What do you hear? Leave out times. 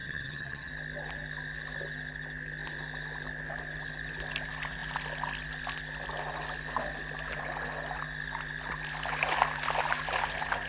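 Frog chorus at a waterhole at night.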